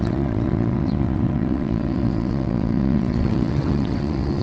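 An engine running steadily at constant speed, a low even drone.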